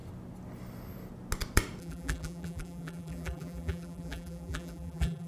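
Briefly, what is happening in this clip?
Nut driver and wrench tightening M3 bolts and lock nuts on an aluminium C-channel: scattered light metallic clicks and taps.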